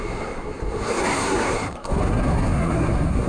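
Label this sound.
wind noise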